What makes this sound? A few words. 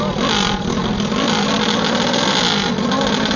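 motorcycle engine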